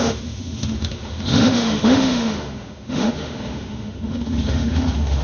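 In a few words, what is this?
dragster engine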